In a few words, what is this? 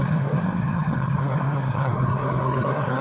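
diesel locomotive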